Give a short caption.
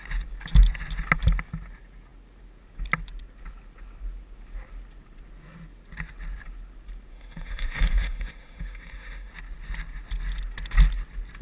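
Hardtail mountain bike descending a rough dirt trail, heard through a helmet-mounted camera: a low, uneven rumble with irregular knocks and rattles as it goes over roots and rocks.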